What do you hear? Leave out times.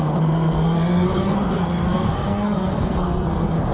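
Onboard sound of a 175cc two-stroke shifter kart engine at racing speed, with wind and tyre noise.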